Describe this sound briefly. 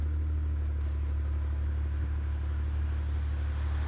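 BMW M2's turbocharged straight-six running through an aftermarket performance exhaust, giving a deep, steady drone.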